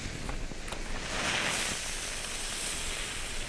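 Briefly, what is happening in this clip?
Pyroland BKS Alpha firework: a steady hiss while the lit fuse burns.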